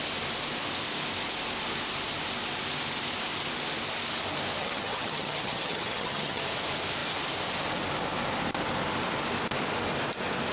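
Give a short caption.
Ice-making plant machinery running: a steady, even rushing noise.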